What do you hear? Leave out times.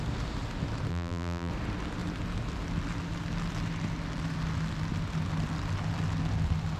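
Steady rain with a low machine hum under it, its pitch wavering slightly.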